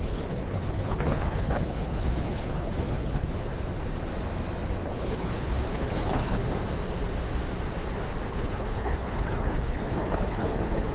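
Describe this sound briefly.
Steady rush of wind over the microphone of a camera riding on a moving bicycle, mixed with the drone of motor traffic on the roadway alongside. A few faint hums come and go.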